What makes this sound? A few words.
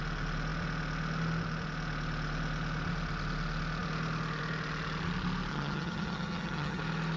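car engine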